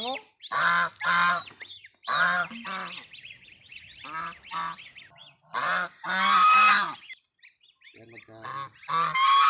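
White domestic geese honking, loud calls coming in short runs of two or three with brief pauses between.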